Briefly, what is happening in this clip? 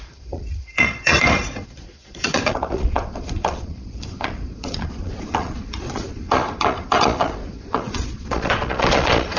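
Metal parts of a smart door lock being handled and fitted against a door.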